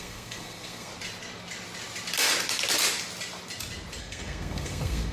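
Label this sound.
toy robot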